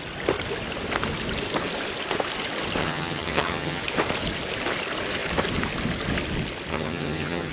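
Steady rush of a brook running over stones, with short sharp footsteps at a walking pace, about every two-thirds of a second.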